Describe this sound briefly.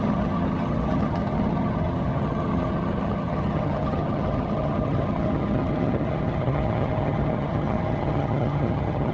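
Honda FourTrax Foreman ATV's single-cylinder engine running while riding, its pitch rising and falling slightly as the throttle changes, over steady tyre and wind noise on a dirt road.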